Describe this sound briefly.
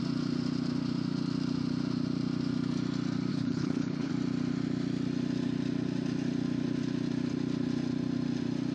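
Two-stage gas snowblower's engine running steadily as the machine throws snow.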